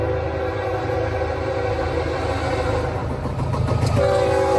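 Norfolk Southern freight locomotive's multi-note horn sounding a long blast on approach, over the low rumble of its diesel engine. Just after four seconds in, as the locomotive passes, the horn's pitch drops sharply.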